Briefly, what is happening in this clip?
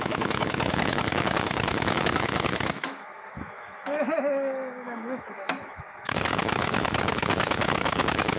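Impact wrench hammering on the nut of a puller's threaded rod, drawing a stuck power cell out of a hydraulic rock breaker's frame. It runs in three long bursts with short pauses between them.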